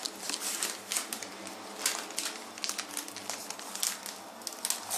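Close handling noise: irregular light clicks, taps and rustles as toys and paper tags are handled right by the microphone.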